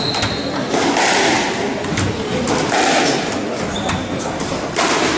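Scattered knocks and thuds with a few short high squeaks and murmured voices, in the echoing hall of a glass-walled squash court.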